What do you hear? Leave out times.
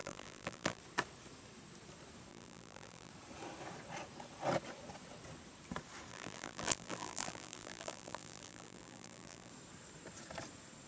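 Intermittent rustling, crackling and tapping of dry tree bark being pressed flat by hand.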